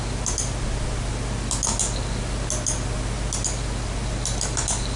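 Computer mouse buttons clicking faintly, about seven short clicks spread unevenly, most heard as a quick press-and-release pair, as points of a wall path are placed in a drawing program.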